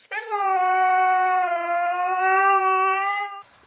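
Siberian husky howling: one long howl of about three seconds, dipping slightly in pitch at the start and then holding steady.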